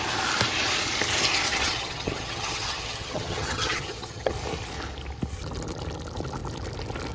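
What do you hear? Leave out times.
Chicken frying and sizzling in a steel karahi while a wooden spatula stirs it.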